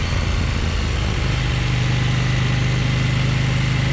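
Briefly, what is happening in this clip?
Motorcycle engine running at road speed, heard from on the bike with constant wind rush.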